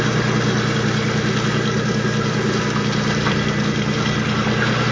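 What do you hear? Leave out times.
A fishing boat's engine running steadily, with a steady pitch, under a few faint clicks.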